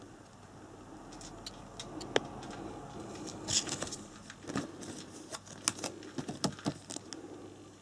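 Plastic parts bags crinkling as they are handled, with scattered light clicks and taps, most of them in the second half.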